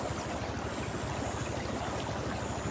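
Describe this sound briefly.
Steady rushing of river water flowing through a channel, a constant even noise with no breaks.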